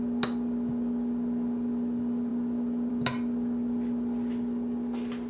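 Metal spoon scraping cooked whole lentils out of a saucepan into a ceramic bowl, with two sharp metal clinks about half a second and three seconds in. A steady low hum runs underneath.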